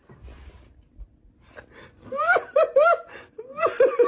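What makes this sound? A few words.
laughter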